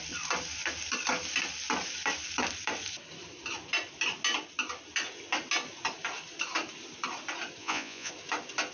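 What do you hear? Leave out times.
A steel ladle scrapes and taps against a kadai, stirring chopped onions, garlic and chillies that sizzle in hot oil. The quick run of scrapes sits over a steady frying hiss.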